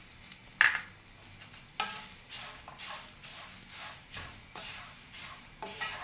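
Wooden spatula stirring dry flattened rice flakes in a pan, a repeated scraping rustle about twice a second from about one and a half seconds in. A single sharp tap comes about half a second in.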